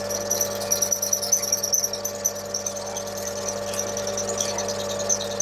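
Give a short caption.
Metal lathe running with a steady hum while a drill in the tailstock chuck bores deep into a brass pump body, giving a faint, high, wavering cutting sound with small ticks. The drill's flutes are buried in the hole, so chips are not clearing well.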